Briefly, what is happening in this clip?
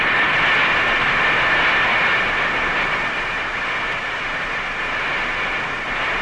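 A steady rushing hiss, like machinery or moving air.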